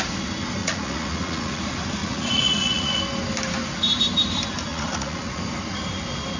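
Green bhujia deep-frying in a large steel kadhai of hot oil over a steady low rumble, with a few sharp metallic clinks and scrapes as the long slotted ladle strikes and drags against the pan.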